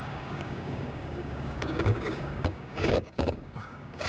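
Camera being handled and set up: a steady low background hum, with a handful of sharp knocks and rustles in the second half, the loudest about three seconds in.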